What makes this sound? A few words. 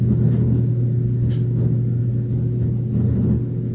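hum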